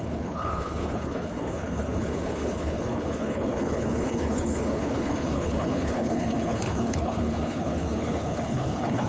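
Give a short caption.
John Deere 1270G forestry harvester's diesel engine running steadily under hydraulic load as the harvester head works a pine trunk.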